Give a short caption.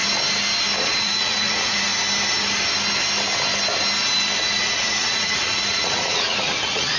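An electric power tool's motor running steadily with a whine over a low hum.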